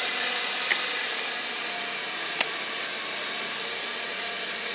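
A steady rushing noise with one sharp click about halfway through.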